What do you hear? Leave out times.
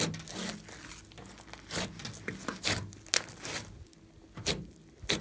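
Hands squeezing, kneading and stretching slime, making irregular sticky clicks and pops in busy clusters.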